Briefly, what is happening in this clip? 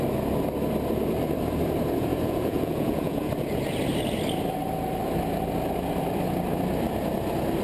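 Go-kart engine running steadily at speed through the laps, heard from the driver's seat.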